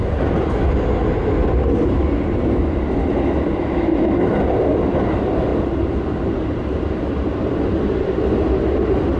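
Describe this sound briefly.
Keikyu 1000 series train's Mitsubishi full-SiC VVVF inverter and traction motors accelerating from a standstill, heard inside the passenger car.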